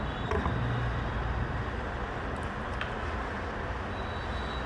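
Steady low rumble of background noise, like distant traffic or a ventilation fan, with a sharp click about half a second in and a fainter click near three seconds.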